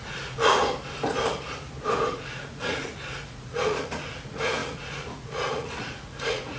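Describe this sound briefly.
A man breathing hard from exertion during bodyweight exercise.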